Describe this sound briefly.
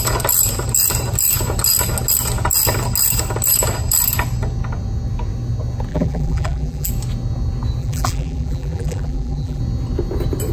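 Socket ratchet wrench clicking as it tightens a valve cap on an air compressor pump head.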